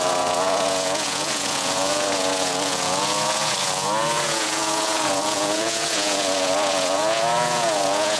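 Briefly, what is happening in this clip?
String trimmer engine running hard while cutting tall grass. Its pitch keeps rising and falling as the line meets and clears the grass.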